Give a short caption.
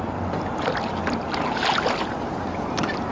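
Small boat on a pond.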